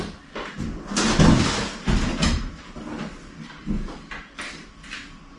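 A run of knocks and scraping sounds, the loudest a long scrape with thumps between about a half and two and a half seconds in, then a few lighter knocks.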